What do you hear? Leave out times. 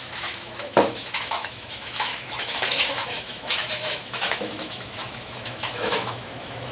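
Resin brush dabbing and stippling into fiberglass mat on a mould: a run of soft, irregular scratchy pats.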